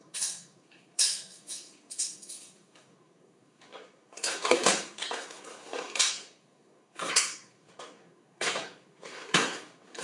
AMBKtchn sorting smaller kitchenware clattering
Here you can hear the process of me sorting out the dishes and small kitchenware. You can use this sound for your kitchen ambience bed to create a feeling of hustle and people working offscreen in a restaurant or some place like that.
ambience, household, active, field, cafe, recording, performed, restaurant, kitchen